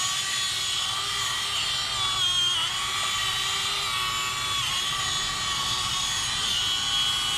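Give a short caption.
Electric drive motors and gearboxes of a Double E Volvo EC160E remote-control toy excavator whining steadily as it crawls on its tracks over rough, muddy ground.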